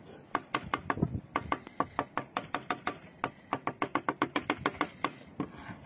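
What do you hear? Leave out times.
Knife chopping food on a cutting board.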